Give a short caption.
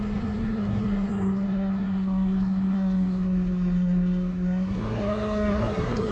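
Snowmobile engine running steadily under way.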